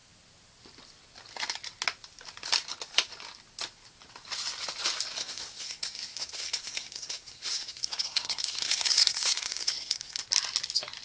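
Snack packaging being handled and opened: a cardboard box and the plastic-wrapped inner pack pulled from it, crinkling and crackling in quick clicks. It starts about one and a half seconds in and is loudest near the end.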